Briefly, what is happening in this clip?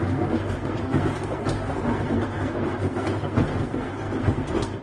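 Huwa Deluxe 65 washing machine's wash motor turning the drum on a wash cycle, the laundry tumbling over a steady motor hum with small knocks.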